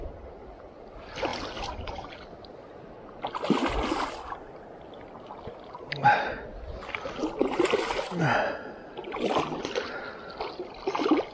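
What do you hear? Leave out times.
A hooked Atlantic salmon splashing and thrashing at the surface in shallow water by the bank, in repeated irregular bursts with short lulls between them, as it is brought in to be landed.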